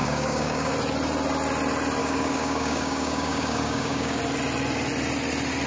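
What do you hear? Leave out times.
Tractor diesel engine running at a steady speed.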